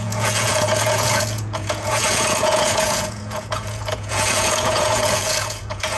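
Small Briggs & Stratton 6B-SF single-cylinder four-stroke engine being pulled over by hand with its spark plug out, in several pulls with short breaks between them, to check for spark.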